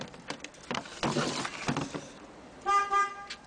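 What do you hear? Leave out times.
Irregular knocks, clicks and clatter of a wooden sewing-machine case being handled.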